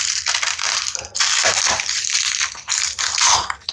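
Black plastic parcel wrapping crinkling and crackling as it is torn and pried open by hand, in about four bursts.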